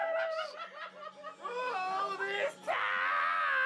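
Young men laughing hard and shrieking, in short choppy bursts, then one long high-pitched shriek held through the last second.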